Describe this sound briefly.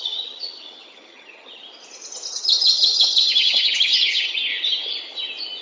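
Birdsong.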